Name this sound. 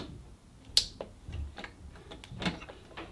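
record player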